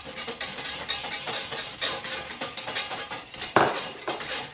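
Wire whisk beating a thin cream sauce in a stainless steel saucepan: a quick, continuous scraping rattle of the wires against the pan, with one louder knock a little under four seconds in.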